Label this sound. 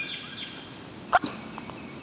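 turkey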